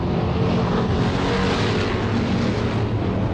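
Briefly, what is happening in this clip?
Several Sportsman dirt-track stock cars with V8 engines running flat out around the oval.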